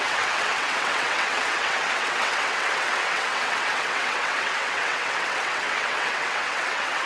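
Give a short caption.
Large audience applauding.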